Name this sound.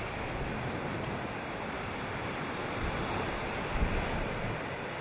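sea waves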